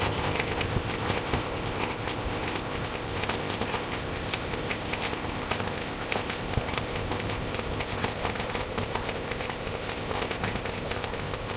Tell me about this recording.
rain from a 6th story window of hotel city, courtyard side